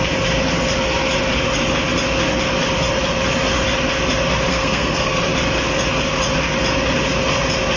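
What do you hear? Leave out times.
Belt-driven atta chakki (flour mill) running on its electric motor while grinding grain: a loud, steady mechanical drone.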